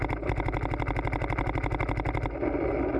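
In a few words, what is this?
paintball marker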